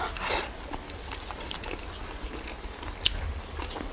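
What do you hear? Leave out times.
Close-miked chewing and mouth sounds of a person eating soft, chewy mochi filled with red bean paste, with irregular smacks and clicks throughout.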